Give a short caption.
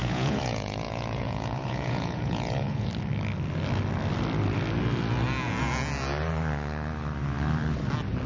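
Several motocross dirt bikes racing on a dirt track, their engines revving up and down as they corner and jump. The sound is loud and continuous, with the engine notes overlapping and rising and falling throughout.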